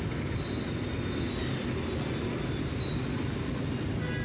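Dense street traffic of motor scooters and motorbikes passing through an intersection: a steady low engine and road rumble.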